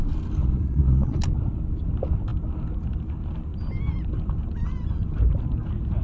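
Seabirds calling over the water: a few short, high, wavering cries near the start and around the middle, over a steady low rumble.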